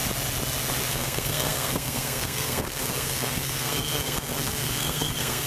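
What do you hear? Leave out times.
Multirotor drone, the FY690 hexacopter's six brushless motors and propellers, heard from its onboard camera: a steady propeller hum under a high motor whine that wanders slightly in pitch.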